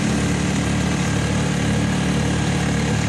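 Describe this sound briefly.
Motorcycle engine of a Philippine tricycle (motorcycle with sidecar) running steadily under way on the road.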